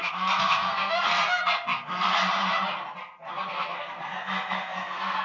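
Farm geese honking continuously and really loud, with a short lull about three seconds in; the honking stops abruptly at the end.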